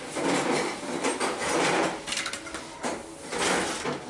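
Handling noises as lengths of PVC pipe and a tin of PVC pipe cement are moved about on a towel on a tiled floor and the tin's lid is taken off: several scraping, rustling knocks, the loudest about two seconds in.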